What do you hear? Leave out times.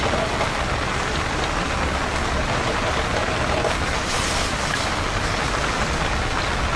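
Steady rain falling, an even hiss with a few sharp ticks scattered through it.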